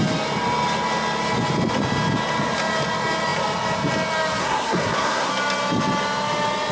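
The four-cylinder Datsun A12 engine of a mini Cat Challenger tracked tractor running steadily under load as it pulls a potato plow, its pitch drifting slightly. Irregular low thumps run through it.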